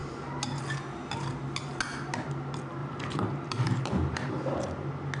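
Steel spoon scraping and clinking against the inside of a stainless-steel mixer-grinder jar while stirring thick ground tomato chutney, a string of sharp clicks.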